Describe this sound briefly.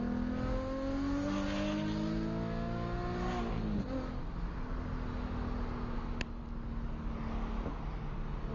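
Car engine heard from inside the cabin.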